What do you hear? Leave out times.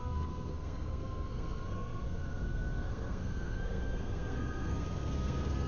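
Airbus helicopter's turbine engine and rotor, heard from inside the cabin, running up to speed.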